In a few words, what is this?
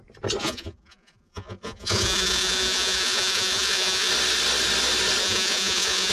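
cordless ratchet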